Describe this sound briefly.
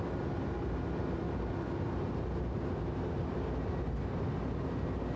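Steady running noise inside a moving airport rail shuttle car: a constant rumble with a faint hum over it.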